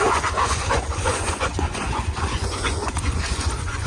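Dog panting: short breaths a few times a second, with a steady low rumble underneath.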